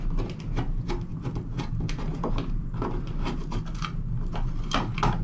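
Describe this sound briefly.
A hand screwdriver backing out the screws of a wall switch's plastic cover plate: a stream of small, irregular clicks and scrapes of metal and plastic as the plate is worked off, over a steady low hum.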